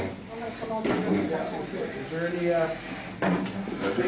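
People talking in a room, with one sharp knock about three and a half seconds in, the loudest sound.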